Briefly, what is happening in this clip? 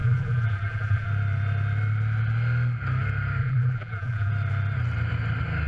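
Yamaha YXZ1000R side-by-side's three-cylinder engine running while driving a dirt trail, heard from inside the cab.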